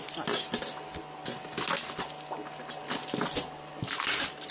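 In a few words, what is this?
plastic wrap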